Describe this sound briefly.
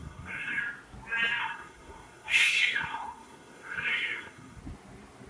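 Domestic cat meowing over and over.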